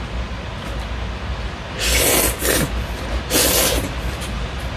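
A person slurping cold buckwheat noodles (memil-guksu), three noisy, hissing slurps in the second half, each drawing air in with the noodles.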